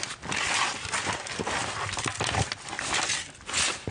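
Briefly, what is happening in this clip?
Hands kneading raw quail with turmeric, ginger paste, salt and lemon juice on a steel plate: a run of irregular squelches and clicks as the meat is mixed.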